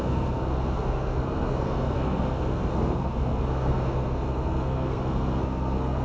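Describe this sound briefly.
Single-engine light aircraft's piston engine and propeller running steadily, heard inside the cabin.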